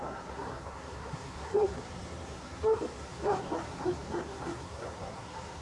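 Guard dog barking angrily over steady background noise. A loud bark comes about two seconds in and another about a second later, then a run of quieter barks.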